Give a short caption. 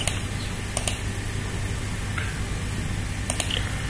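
Computer mouse clicking: about ten sharp clicks at uneven intervals, some in quick pairs, over a low steady hum.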